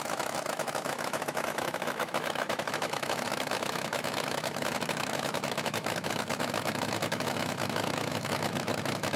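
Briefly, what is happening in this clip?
Supercharged nitro-fuelled engine of an AA/FA fuel altered dragster running loud and steady at idle, with the sharp, rapid crackle of open exhaust pipes known as the nitro cackle.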